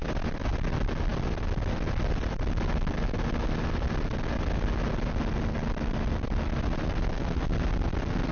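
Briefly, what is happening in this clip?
Open-cockpit Breezy homebuilt plane in flight: its pusher piston engine and propeller running steadily under heavy wind rush on the microphone, loud throughout.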